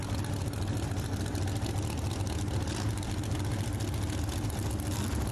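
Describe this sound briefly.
Drag race cars' engines idling at the starting line with a loud, steady low rumble that never revs up.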